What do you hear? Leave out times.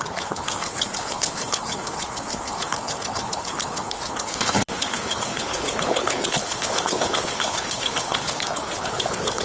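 Chiltern model single-cylinder horizontal mill steam engine running on live steam, its exhaust beats giving a rapid, even ticking. The steam valve is only cracked open while the engine is still warming up.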